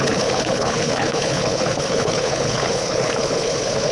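Steady hiss with a few faint clicks and ticks scattered through it.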